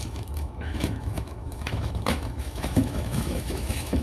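Plastic shrink-wrap on a cardboard trading-card box being picked at and torn open by hand: quiet crinkling with about five sharp crackles.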